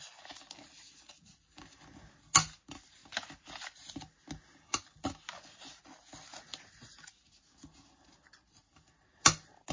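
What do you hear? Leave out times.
Cardstock being folded and creased by hand with a bone folder: paper rustling and scraping, with a few sharp taps along the way.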